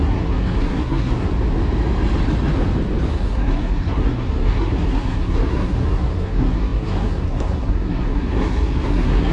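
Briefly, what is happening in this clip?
A train rolling steadily past, loud and continuous, with its wheels clicking over the rail joints.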